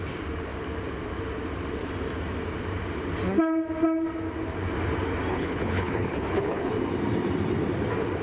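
Class 153 diesel multiple unit arriving along the platform, its engine and wheels growing louder as it draws near. About three and a half seconds in it gives a short horn blast, broken into two.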